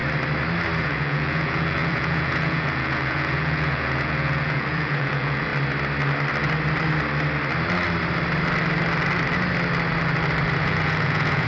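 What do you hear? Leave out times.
Dromida Ominus FPV quadcopter's electric motors and propellers buzzing steadily, heard up close from its onboard camera. The pitch wavers up and down as the throttle changes.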